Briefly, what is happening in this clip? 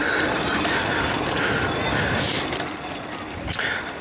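Mountain bike rolling over interlocking paving stones, its tyres and frame rattling continuously.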